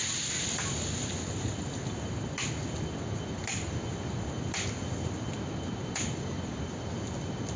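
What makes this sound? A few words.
chopping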